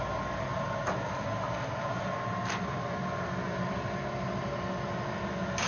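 A steady mechanical drone with a few fixed tones, broken by three sharp clacks, the last the loudest near the end, as the wire shelves of a print drying rack are handled.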